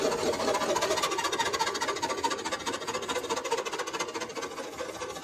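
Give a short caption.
Metal lathe turning a round sheet-metal electric stove frame: the cutting tool rasps and scrapes against the spinning metal, with a steady tone running under the noise.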